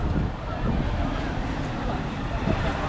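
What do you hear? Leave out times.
Street noise on a cobbled town street: a steady low rumble of wind on the microphone and vehicle noise.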